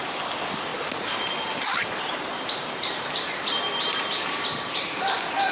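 Birds calling over a steady outdoor hiss. From about halfway, one bird repeats a short high note about three times a second. A sharp click comes a little past one second, and a short harsh burst, the loudest sound, about one and a half seconds in.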